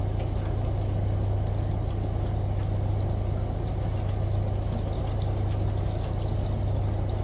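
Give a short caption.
Front-loading washing machine in its wash cycle, the drum tumbling laundry through water. Water sloshes over a steady low hum.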